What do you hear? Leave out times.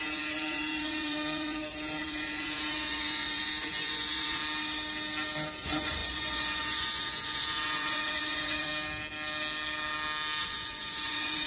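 Handheld fiber laser rust-removal head buzzing steadily as it scans across rusted steel, over a steady high hiss as the rust is burnt off.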